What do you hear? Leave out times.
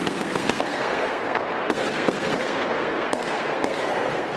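New Year's Eve fireworks crackling and popping densely, many small bangs overlapping without a break.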